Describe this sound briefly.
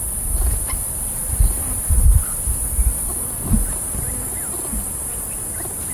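Steady high-pitched insect chorus.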